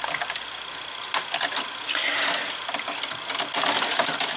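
Scattered light clicks and a brief rustle from hands handling wires at terminal blocks inside an electrical control cabinet, with the sharpest clicks coming in a quick cluster near the end.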